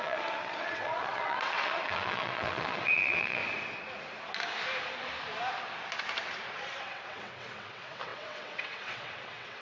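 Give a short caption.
Ice hockey game sounds: sharp knocks of sticks and puck on ice and boards, skates, and players' voices calling out.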